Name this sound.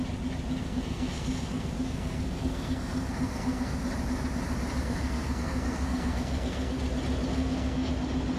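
train horn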